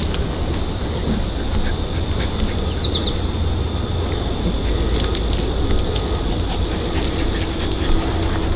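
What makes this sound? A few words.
metal jingle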